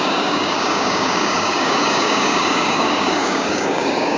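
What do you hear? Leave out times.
Steady hiss of radio static played through a loudspeaker by a small mini amplifier refitted with a TDA7057 amplifier chip.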